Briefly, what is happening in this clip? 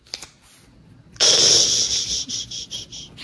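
Pages of a hardcover book being turned by hand: soft paper flicks and rustles.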